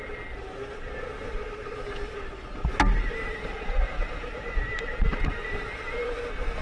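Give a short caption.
Electric motor of a custom 3000 W, 72 V electric Puch Maxi moped whining under way on a dirt trail, its pitch rising and falling with speed, over a low rumble.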